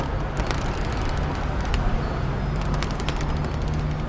Calle Jose Hernandez Alfonso, Santa Cruz de Tenerife - entrance to a store
Recorded at an entrance to a store. Right at the door there was a small fan, with some plastic strips attached to it. It made some interesting crackling sounds that you can hear over the entire recording. The detuned bell is also part of the store, triggered as customers went in and out. Conversations of the customers and passersby. Some street noise in the background. This is a rather busy part of the city. Recorder was placed right at the fan. (sony d50)
Santa Cruz de Tenerife, Spain, 9 September 2016, ~15:00